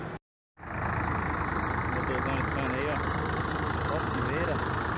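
Rear-mounted diesel engine of an intercity coach idling steadily and loudly close to its engine grille, after the sound cuts out briefly near the start.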